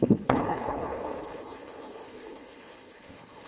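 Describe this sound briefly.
Artillery blast.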